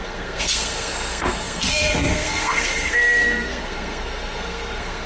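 The inside of a Long Island Rail Road M7 railcar restroom: a steady low rumble with a few sharp knocks and rattles about one to two seconds in, the loudest near two seconds, then brief thin squealing tones.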